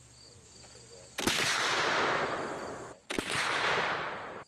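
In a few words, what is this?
rifle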